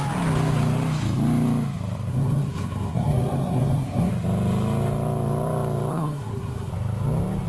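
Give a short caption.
Rally car engine revving hard, its pitch climbing and falling again and again as the car is driven flat out around a loose gravel stage.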